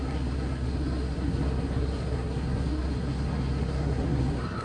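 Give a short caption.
Engine of a self-propelled hydraulic boat trailer running steadily while the trailer moves a yacht.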